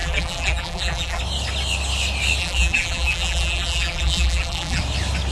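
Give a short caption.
Bald eagles giving high-pitched chittering calls: long runs of quick chirps, repeated again and again.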